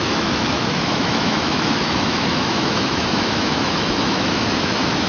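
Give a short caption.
Shallow river water rushing steadily over and between rocks.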